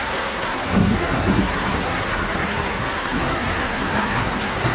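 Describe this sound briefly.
Steady rain falling, with low rolls of thunder.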